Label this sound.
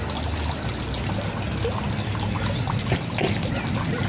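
ambient noise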